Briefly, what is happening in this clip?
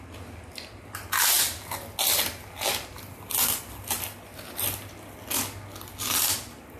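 White kerupuk cracker bitten and chewed close to the microphone.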